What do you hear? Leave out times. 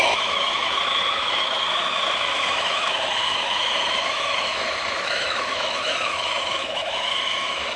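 LGB G-scale model diesel shunter running along garden railway track, its electric motor and wheels whirring with a steady hum. The sound fades gradually as the train moves away.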